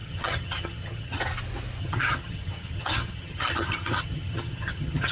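Close-miked eating sounds: a spoon and fork clicking and scraping in a plastic takeout tray, with wet mouth sounds of chewing, as short, irregular clicks.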